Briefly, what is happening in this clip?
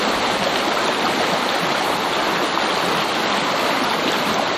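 Small creek rushing and splashing steadily.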